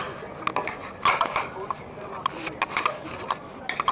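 Irregular light clicks and knocks, a handling clatter from the camera and nearby objects being moved about, with two louder clatters near the start and about a second in.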